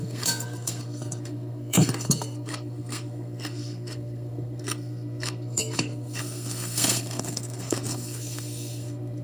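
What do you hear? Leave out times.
Utensil clicking and scraping against a glass salad bowl, in scattered single clinks and short clusters, over a steady low hum.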